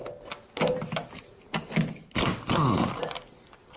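Several separate clunks and clicks of metal bolts and a cordless tool being handled on the bulldozer's steel steering clutch housing, the first followed by a short ring. Near three seconds in there is a brief sound that falls in pitch.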